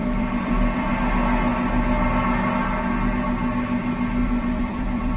Al Quoz - Dubai - United Arab Emirates - Traffic Through Metal Entrance Gates
Traffic recorded through the metal gates at the entrance of the complex known as the "Court Yard". Recorded using a Zoom H4 and Cold Gold contact microphones. "Tracing The Chora" was a sound walk around the industrial zone of mid-Dubai.
Tracing The Chora
16 January 2016, 14:38